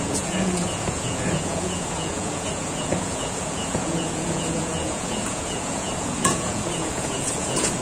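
Insects chirping steadily, a high hiss with a regular chirp about three times a second, under the sharp cracks of badminton rackets striking a shuttlecock: one hit about two thirds through, then a few quick hits near the end as a rally gets going.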